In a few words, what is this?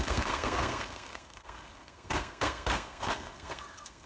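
sliding snow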